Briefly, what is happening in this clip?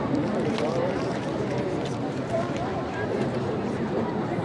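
Crowd chatter in stadium stands: many voices talking at once.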